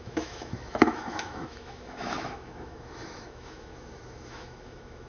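Handling noise as an Olympus Pen EES-2 half-frame camera is moved by hand on a tabletop: a few light knocks and rubbing, the sharpest knock about half a second in, then quiet room tone.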